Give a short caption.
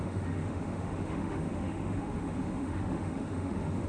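Komatsu PC200 amphibious excavator's diesel engine running steadily as the machine crawls forward on its pontoon tracks through mud, with a few faint clicks over the drone.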